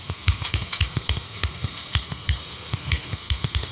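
Stylus tapping and clicking on a tablet's glass screen as numbers are handwritten: a string of sharp, irregular clicks, several a second.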